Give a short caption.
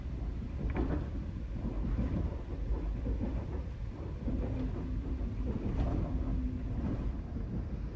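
Running noise heard inside a moving Caledonian Sleeper Mark 5 carriage: a steady heavy low rumble of wheels on the rails, with irregular knocks and rattles from the coach throughout.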